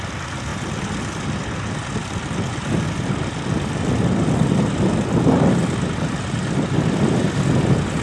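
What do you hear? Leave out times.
Vintage tractor engines running steadily under load as they pull ploughs across the field.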